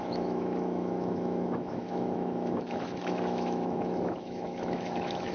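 Kayak paddle strokes splashing in the water several times, over a steady low droning hum.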